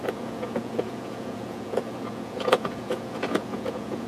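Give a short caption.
Small screwdriver tightening the screws on a plastic inkjet printhead, with scattered light clicks, ticks and handling taps.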